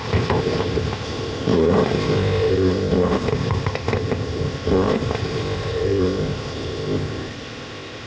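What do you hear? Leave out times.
VW Golf R Mk7.5 with its exhaust resonator removed.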